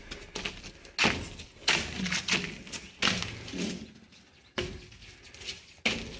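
Irregular bursts of rustling and scraping as a person crawls through a narrow gap between concrete pillars, body and clothing brushing the concrete, each burst starting suddenly and fading, with a quieter moment about two-thirds of the way through.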